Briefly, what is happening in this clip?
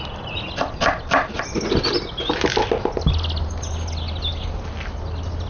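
Food being prepared by hand: irregular clicks and knocks of utensils and produce, with several bouts of rapid, even knocking, and birds chirping in the background.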